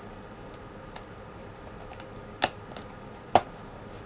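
Two sharp clicks about a second apart, with a few fainter ticks, from a small cardboard product box being handled and turned over on a wooden desk.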